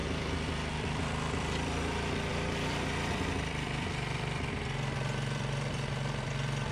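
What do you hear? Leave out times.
Hyundai HTY 140 petrol rotavator engine running steadily at an even speed, "running sweet as a nut" with its governor spring refitted so it no longer races at full throttle.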